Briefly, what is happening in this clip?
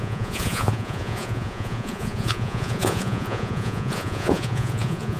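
Long knife cutting through blocks of ocean sunfish flesh on a wooden board.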